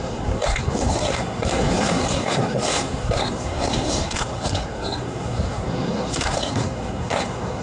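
Camera shutters clicking in irregular runs, dozens of sharp clicks, some in quick succession, with a lull of about a second and a half midway.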